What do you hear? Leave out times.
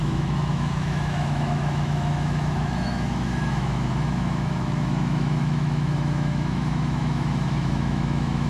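An engine running steadily at an even speed, its pitch holding unchanged.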